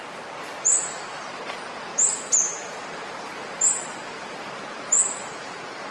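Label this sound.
bird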